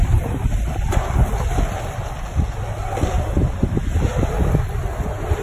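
Wind buffeting the microphone: a loud, gusty low rumble that comes and goes unevenly.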